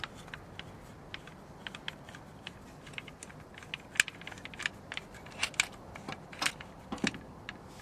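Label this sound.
scissor jack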